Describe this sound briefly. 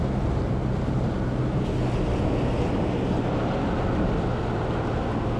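Outboard motor of a fishing boat running at speed, with rushing water against the hull.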